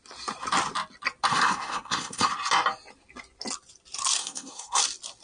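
Close-miked crunchy chewing and biting into fried Chinese takeout food, in irregular crackly crunches: a run of chewing about half a second in, then fresh bites near the end.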